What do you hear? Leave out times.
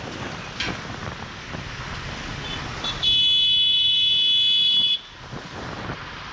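Wind on the microphone and traffic noise from a motorcycle ride through city traffic.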